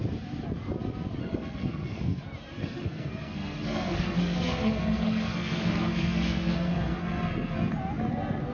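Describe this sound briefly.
Indistinct voices that no words can be made out of, over a steady low rumble: general showground background noise.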